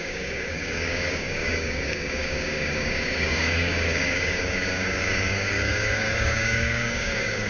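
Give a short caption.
Rotax Junior Max 125cc two-stroke kart engine heard from the driver's seat while racing, its revs climbing and dropping several times as it accelerates down the straights and slows for corners, with a steady hiss over it.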